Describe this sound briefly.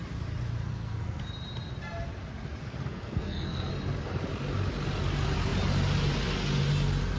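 Street traffic: motor vehicles running along the road, with a steady engine drone.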